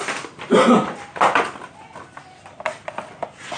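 Metal tools and parts clattering and knocking during hands-on work, with two louder clanks about a half and one seconds in and lighter taps after; no motor is running.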